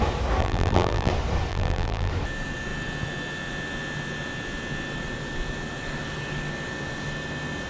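Nankai 6000 series commuter train standing at the platform. First a low rumble with scattered clicks, then, from about two and a half seconds in, the quieter sound inside the car with a steady high whine.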